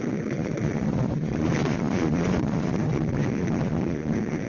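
Strong wind buffeting the microphone on a sailing boat under way: a loud, steady rumble.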